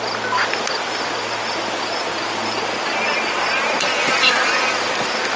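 Insects calling steadily, a high pulsing buzz, with a few sharp clicks scattered through and faint distant voices in the second half.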